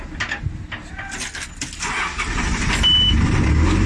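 Cat 428F backhoe loader's diesel engine running, heard from the cab, growing louder about two seconds in. A few sharp clicks and rattles in the first two seconds, and one short high beep a little after three seconds as the shuttle lever is put into reverse.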